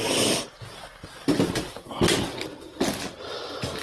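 A heavy breath, then footsteps on a floor strewn with debris and litter: a few separate steps, less than a second apart.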